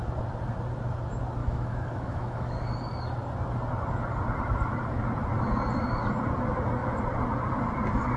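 Steady low rumble of vehicle traffic or an engine running, growing slightly louder about halfway through, with a short high chirp repeating every three seconds or so.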